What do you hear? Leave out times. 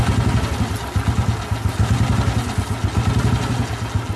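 Royal Enfield Bullet cast-iron 350cc single-cylinder engine running with its magneto rotor and stator exposed. The throttle is blipped, so the engine rises and falls in revs several times.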